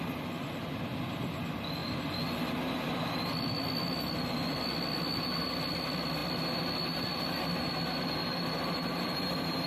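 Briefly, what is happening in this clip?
Heavy earth-moving machinery working hard, a JCB backhoe loader's diesel running under load.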